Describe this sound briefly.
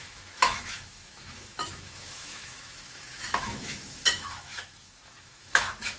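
Chicken pieces with potato in spice masala sizzling in a stainless steel pan while a metal spoon stirs them, the spoon scraping and knocking against the pan at irregular moments.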